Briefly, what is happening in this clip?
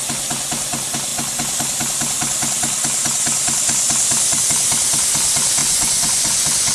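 Home-built model horizontal steam engine with a brass cylinder and spoked flywheel running: quick, even exhaust beats over a steady hiss.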